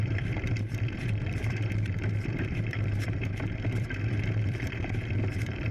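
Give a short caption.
Road bike rolling slowly up a dirt road, its tyres on loose grit and wind on the frame-mounted camera's microphone: a steady low rumble with many small ticks.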